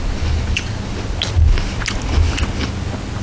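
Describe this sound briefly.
A man eating a spicy pork cutlet and rice with chopsticks, close to the microphone: chewing, with irregular sharp clicks and a few low thuds.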